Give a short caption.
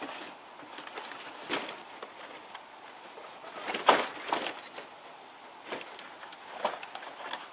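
A bundle of dry bamboo poles being handled and carried, the poles knocking and rattling against each other amid crunching on dry leaves and twigs, as a string of irregular knocks over a steady hiss.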